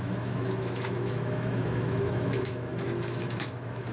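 Hands handling a filter adapter and masking tape on a light table: soft rustling and a few light clicks over a steady low hum.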